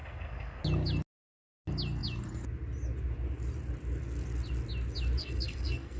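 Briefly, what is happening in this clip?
Small wild birds chirping and trilling in rapid runs of short high notes, over a steady low rumble.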